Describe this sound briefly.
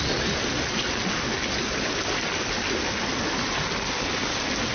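Heavy rain falling steadily.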